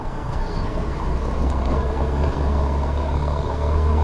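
Motorcycle engine running steadily while riding a gravel road, its low note growing stronger about a second in.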